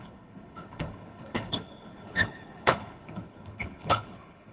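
Badminton rackets striking the shuttlecock back and forth in a rally, sharp hits every half second to a second, with a few short squeaks of shoes on the court floor.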